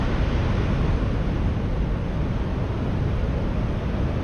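Heavy surf breaking and washing over the beach in a big, rough sea, a steady rushing noise, with wind buffeting the microphone.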